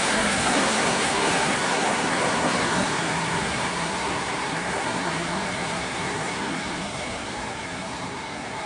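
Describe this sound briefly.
Class 150 Sprinter diesel multiple unit pulling out of the station, its underfloor diesel engines running with a faint high whine above.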